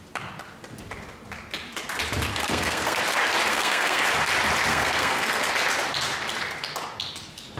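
Audience applause in a hall: scattered claps that swell into full applause about two seconds in, then thin out and die away near the end.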